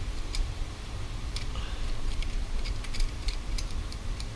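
Small metal fork scraping and clicking against the backbone inside a gutted mangrove snapper's body cavity, scratching out the blood veins along the spine, in irregular light ticks over a low steady rumble.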